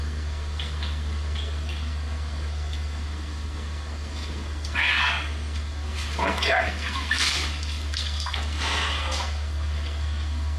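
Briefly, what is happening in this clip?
Live southern rock lobsters being handled in a plastic bucket: shells and legs scraping and clattering.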